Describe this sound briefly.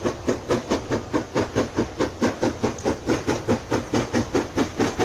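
Steam locomotive hauling a train and coming closer.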